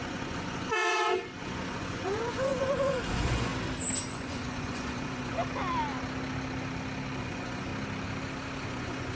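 A garbage truck's horn sounds once, loud and short, about a second in. The truck's engine runs steadily underneath, with a brief high hiss about four seconds in.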